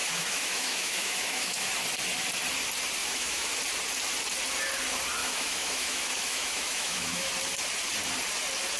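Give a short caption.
Steady heavy rain falling on garden foliage and a flooded, muddy yard, a continuous hiss with scattered separate drop strikes close by.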